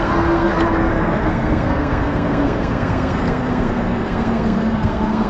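Electric bike riding on pavement: a steady hum from the motor and fat tyres that slowly drops in pitch, over an even rush of tyre and wind noise.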